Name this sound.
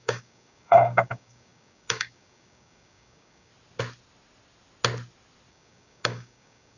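clicks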